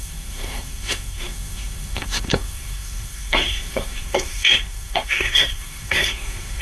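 Irregular light clicks and knocks of metal parts being handled on a milling machine's belt drive, the sharpest about two and a half, four and a half and six and a half seconds in, over a faint steady hum.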